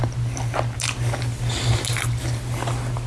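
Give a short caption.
Close-miked chewing of a mouthful of Burger King Whopper Jr. with the mouth closed: quiet, wet mouth sounds with a few small clicks. A faint steady low hum lies under it.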